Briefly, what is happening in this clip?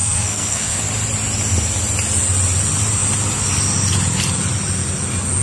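Forest insects droning in a steady, high-pitched tone, with a low, even rumble underneath.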